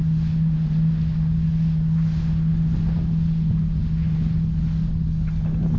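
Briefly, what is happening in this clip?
Jet ski engine running steadily at speed.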